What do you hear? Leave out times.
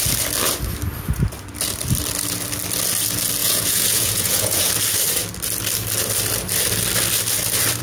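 Packaging being handled while a mixer is unboxed: plastic wrapping crinkling and tearing, with cardboard and foam end caps rustling and occasional knocks as the pieces are moved.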